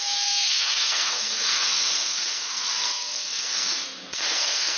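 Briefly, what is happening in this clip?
A few faint mouse clicks.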